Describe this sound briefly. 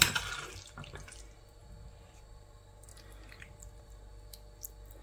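Metal spoon scooping mayonnaise-dressed coleslaw into a ceramic serving dish.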